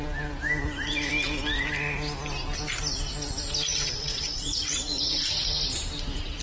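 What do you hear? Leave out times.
Honeybees buzzing in a steady hum. Birds chirp in short rising runs now and then over it.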